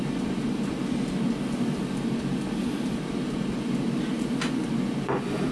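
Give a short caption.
Crockery being handled: a white ceramic dinner plate set down on a glass placemat, giving a handful of sharp clinks and knocks spread through.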